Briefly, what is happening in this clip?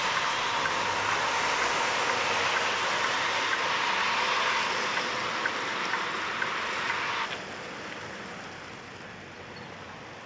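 Semi-truck driving past.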